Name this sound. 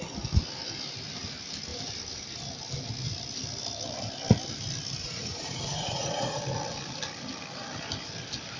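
model train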